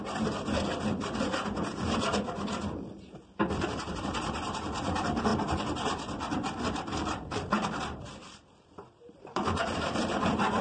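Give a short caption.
A body file rasping back and forth over lead loading on a car body panel, with squeaks as the file is angled to follow the curve of the panel. The filing comes in long runs of steady strokes, broken by four short pauses.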